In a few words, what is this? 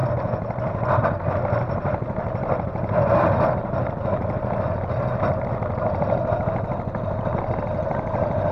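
boat engine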